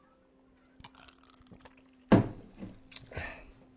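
Can of energy drink handled and drunk from: a few light clicks, then a sharp sound about halfway through followed by short sips and swallows. A faint steady hum runs underneath.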